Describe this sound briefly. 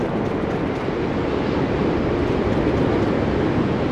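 Ocean surf breaking and washing up the beach.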